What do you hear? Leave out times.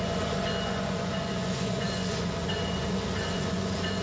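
Diesel-hauled freight train approaching and passing, led by a GE ES44AC locomotive with a BNSF C44-9W behind it, their engines running under power.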